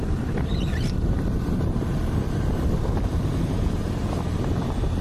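Wind buffeting the microphone: a loud, steady low rumble, as from filming out in the open or from a moving vehicle.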